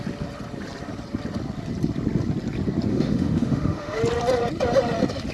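Stealthwake 23 RC boat's electric motor whining across the water, wavering in pitch and louder from about three and a half seconds in, over wind rumble on the microphone.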